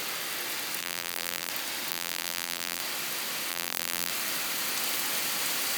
Wait/Listen #71 (13.05.2014/14:01/Viandener Straße/Sinspelt/Germany)